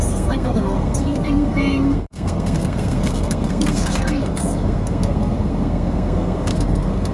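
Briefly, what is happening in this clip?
Steady road and engine noise inside a moving van's cabin, with faint voices over it.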